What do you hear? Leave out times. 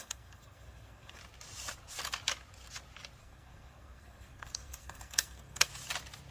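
Irregular rustling, scraping and sharp snapping of material being worked by hand, over a steady low rumble.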